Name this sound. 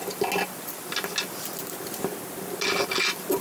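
plastic toy pieces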